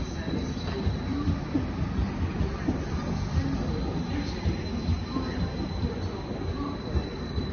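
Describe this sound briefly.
Transport for Wales multiple-unit passenger train running through the station on the main line, growing louder as it approaches and passes.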